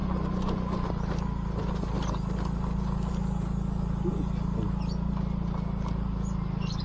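Motorcycle engine running steadily while riding, a loud low drone without breaks, with a few faint high chirps in the second half.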